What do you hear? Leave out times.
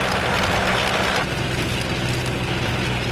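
Wheeled tractor's engine running steadily while its mounted ice saw cuts a slot through river ice and snow, a dense grinding noise over the engine's low drone.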